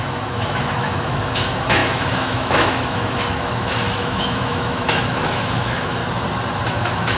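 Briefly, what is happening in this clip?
Steady low drone of a hot-glass studio's furnace burners and ventilation fans.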